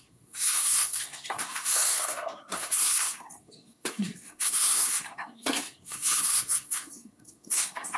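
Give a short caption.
Cucumber being grated into strips on a handheld plastic julienne grater.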